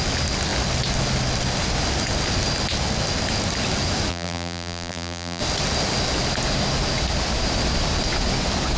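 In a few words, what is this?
ambience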